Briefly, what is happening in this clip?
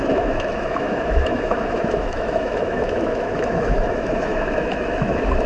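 Underwater ambience picked up by a submerged GoPro: a steady, muffled water rush with scattered faint clicks and a few soft low thumps.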